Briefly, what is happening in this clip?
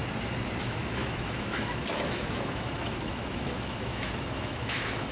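Class 55 Deltic locomotive's twin Napier Deltic two-stroke diesel engines working under power as the train pulls away, a steady low drone, with a few sharp clicks along the way.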